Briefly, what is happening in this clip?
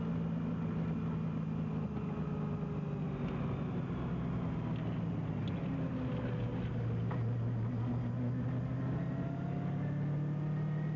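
A 1971 Datsun 240Z's swapped-in 327 small-block Chevy V8, heard loud from inside the cabin while driving on a race track.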